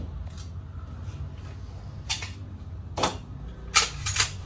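Handguns being handled: about seven sharp clicks and knocks at uneven intervals, over a low steady hum.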